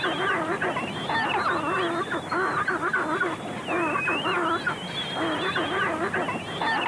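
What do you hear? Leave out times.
Male chinstrap penguin giving its ecstatic display mating call: a long series of rhythmic, braying honks in several phrases with short breaks, which sounds triumphant.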